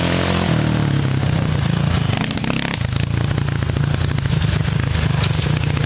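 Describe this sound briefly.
Youth race quad (ATV) engines running hard on a dirt trail, their pitch rising and falling with the throttle as riders come through. Several quads are heard in turn.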